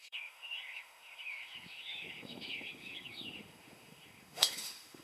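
A golf club strikes a ball once, a single sharp crack near the end, over steady chirping of birds.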